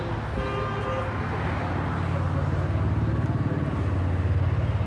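A motor vehicle engine running, a steady low hum that grows louder in the second half.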